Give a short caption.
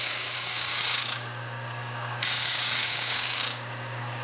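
Homemade bench sander driven by an old 1/4 hp, 1750 rpm single-phase washing-machine motor, humming steadily, while a knife blade is pressed against its spinning sanding disc in about fourteen short passes.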